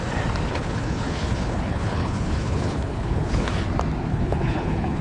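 Steady wind buffeting the microphone, with a few faint small clicks.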